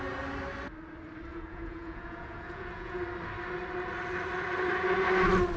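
An Engwe EP-2 Pro e-bike's electric hub motor whining at speed on its fat tyres. The whine drops a second in, then grows louder as the bike approaches, is loudest as it passes about five and a half seconds in, and falls away with a slight drop in pitch.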